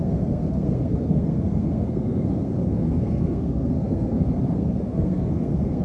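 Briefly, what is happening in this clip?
Steady low rumble with no distinct calls or knocks.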